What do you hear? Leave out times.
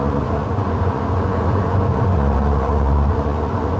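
Steady low mechanical hum over a soft hiss.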